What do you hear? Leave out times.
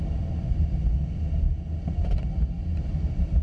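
Steady low rumble inside a two-seat glider's cockpit during an aerotow takeoff and climb: airflow over the canopy and the airframe rattling.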